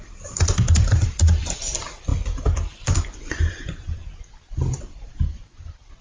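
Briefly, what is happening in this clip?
Typing on a computer keyboard: quick runs of faint key clicks.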